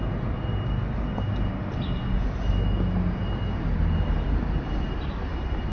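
Outdoor city street ambience: a steady, low rumble of traffic noise.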